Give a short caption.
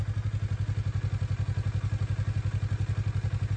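A 2020 Yamaha R25's parallel-twin engine running through its stock exhaust.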